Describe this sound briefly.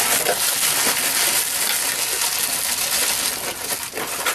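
Aluminium foil crinkling and rustling as a vacuum tube is wrapped in it for storage, in several long spells, with quieter handling taps and knocks in between.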